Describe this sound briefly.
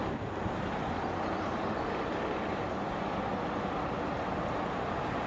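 Road traffic noise from cars and heavy trucks on a highway, a steady rumble with a low hum.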